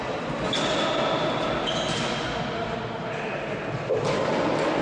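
Floorball game sounds in a large sports hall: a few sharp knocks of sticks and the plastic ball, the loudest about four seconds in, short shoe squeaks on the court floor, over a steady echoing hall background.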